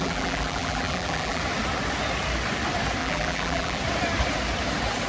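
Steady rushing of fast-flowing floodwater pouring out of overflowing ponds after heavy rain: a dense, even rush with a heavy low rumble.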